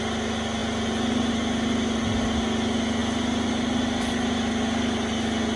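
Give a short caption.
Schön 6000 bridge-type beam cutting press standing ready, its hydraulic pump motor running with a steady hum.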